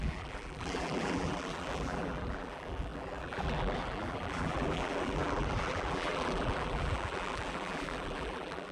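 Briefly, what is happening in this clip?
Lake waves breaking and washing on the shore.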